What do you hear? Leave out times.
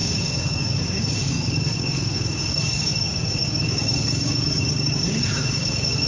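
Cicadas droning steadily at one shrill high pitch, with a faint higher tone above it and a slight regular pulse.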